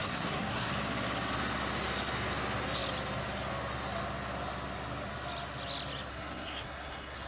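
Ford 5880 tractor's diesel engine running steadily under load as it pulls a fully opened disc harrow through dry soil, growing gradually fainter as the tractor moves away.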